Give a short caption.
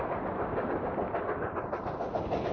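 Narrow-gauge steam train rolling along, heard from a riding coach: a continuous rumble with a clatter of wheels on the rails.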